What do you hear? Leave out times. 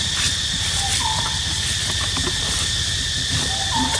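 Steady, high-pitched drone of insects, with a few short chirps rising out of it.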